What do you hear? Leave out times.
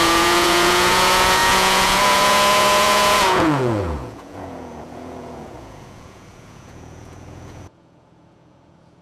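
Ferrari 599 GTB's naturally aspirated 6.0-litre V12, on factory exhaust, running on a chassis dyno. It revs up and drops back several times as it is taken up through the gears.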